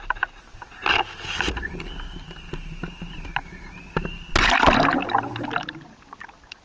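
A Water Wolf underwater camera on a method feeder rig being cast: a rushing noise about half a second in as the rig is swung out, then a loud splash as it hits the water just under four and a half seconds in, fading out over the next second.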